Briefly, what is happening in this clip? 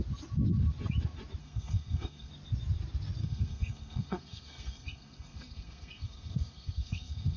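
Wooden MDF panels knocked and handled while a subwoofer box is put together.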